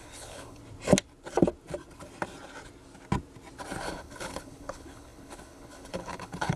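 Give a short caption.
Hands fitting a stamped-steel-framed Peerless woofer into a subwoofer cabinet's cutout: irregular clicks, taps and rubbing as the driver is handled and seated.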